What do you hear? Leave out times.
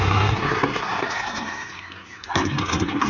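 Swaraj tractor's three-cylinder diesel engine running hard under load as the tractor drags its rotavator over a field bund.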